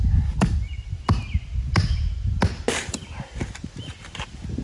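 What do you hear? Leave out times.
A long-handled spade chopping down into packed, root-filled soil in a trench.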